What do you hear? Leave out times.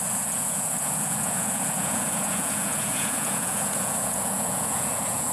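Steady, high-pitched insect chorus.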